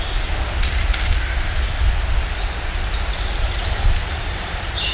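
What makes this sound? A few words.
woodland ambience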